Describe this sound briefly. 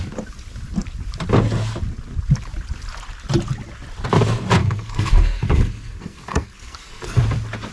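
Knocks and thumps inside a fiberglass bass boat as a freshly landed bass is handled and stowed.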